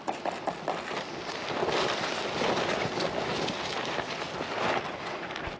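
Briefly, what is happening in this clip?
Irregular rustling with sharp crackling clicks.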